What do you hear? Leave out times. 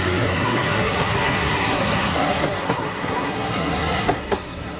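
Diesel engine of a yellow JR Kyushu KiHa 125 single-car railcar running as it moves along the track, with a few clacks of the wheels over rail joints.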